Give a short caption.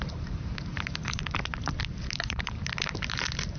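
Crackling of a plastic cat-treat pouch handled in the hand, mixed with a cat licking and chewing the bonito treat.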